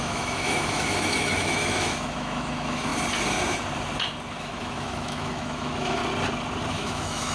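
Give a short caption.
Wood lathe running with a steady motor hum while a flat scraper cuts the spinning wooden spindle, giving a continuous scraping hiss with a few brief sharper scrapes.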